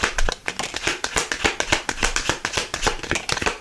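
A deck of tarot cards being shuffled by hand: a quick, uneven run of crisp card slaps and flicks. A louder knock comes right at the start.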